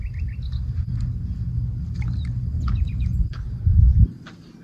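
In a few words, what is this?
birds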